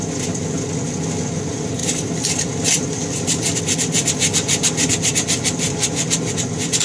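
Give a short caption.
Hand rubbing and scraping on a small mini bike part held in the lap.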